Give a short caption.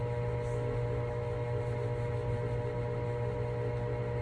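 A steady hum with several fixed pitches, under the soft rubbing of a cloth being wiped over finished wood.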